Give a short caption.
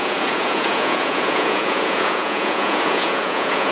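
Heidelberg Speedmaster 102 sheetfed offset printing press running: a loud, steady mechanical running noise.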